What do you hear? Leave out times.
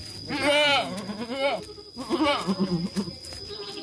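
Goats bleating.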